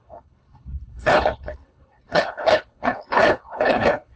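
The plastic top cover of a UPS being fitted by hand onto its casing, scraping and rubbing against it in about four short strokes.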